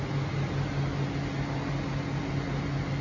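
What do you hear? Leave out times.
Steady low electrical hum of a shop's refrigeration and ventilation equipment, one droning tone over a background hiss.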